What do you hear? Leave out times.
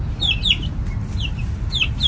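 A young chick peeping: a string of short, high peeps, each falling in pitch, coming irregularly over a low rumble.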